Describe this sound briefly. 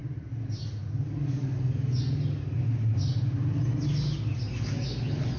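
Changan Alsvin's petrol engine idling with a steady low hum that grows gradually louder.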